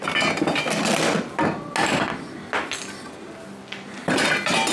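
Hand file worked over steel on a wooden bench pin: a series of uneven scraping strokes, some starting with a sharp click, with a longer run of strokes near the end.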